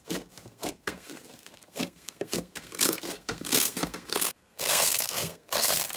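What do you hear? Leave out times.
Slime squeezed and pressed by hand: dense, irregular crackling and crinkling as air pockets and the crunchy skin of fluffy cloud-type slime pop and tear.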